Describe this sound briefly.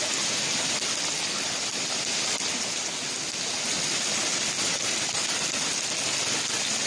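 Fish simmering in an open clay pot over a wood fire: a steady hiss.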